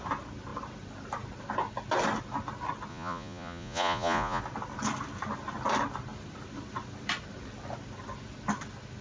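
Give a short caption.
Kitten batting at a plastic track-ball cat toy.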